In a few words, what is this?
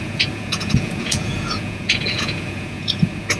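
clicks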